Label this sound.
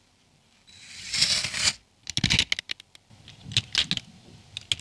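toy motor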